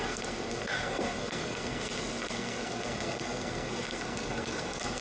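Spatula stirring and fluffing cooked jollof rice in a large metal pot: soft scraping of rice with a few sharp knocks of the spatula against the pot, the loudest about a second in.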